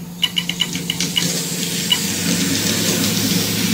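Kato N scale PA-1 diesel locomotive model running on the layout track during a test run: a few light clicks in the first second and a half, then a faint whirr and rolling rattle of motor and wheels that grows louder as it approaches.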